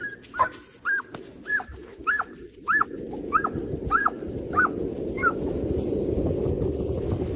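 A dog making about nine short, high whines in quick succession, ending about five seconds in. A rushing noise of wind on the microphone builds beneath them and grows louder toward the end.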